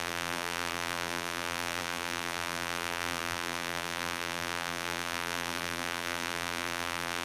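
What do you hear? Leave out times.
Munising Falls and its rocky creek.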